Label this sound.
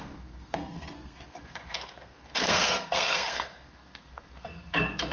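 power tool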